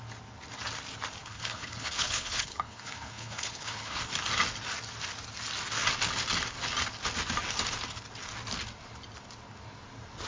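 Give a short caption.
Kitchen paper rustling and crinkling while crisp battered fried potato slices are set down and shifted on it, in irregular clicks and short rustles, over a steady low hum.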